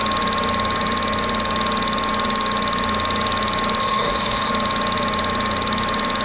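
Film projector running: a steady mechanical whir with a fast, even flutter and a constant thin whine.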